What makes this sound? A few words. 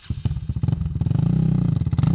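ATV engine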